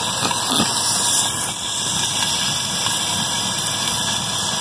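Steady hiss of a wood cooking fire burning high in a wheel-rim fire pit, with sausage cooking in a lidded cast-iron skillet set on it.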